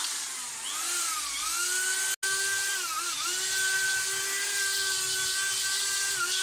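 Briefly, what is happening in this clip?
Electric drill spinning an abrasive flap wheel and sanding wood around a knot hole in a board.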